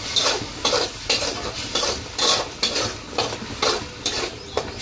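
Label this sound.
spatula in wok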